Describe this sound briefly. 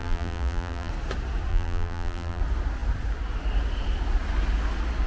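City street traffic noise: cars going by over a steady low rumble.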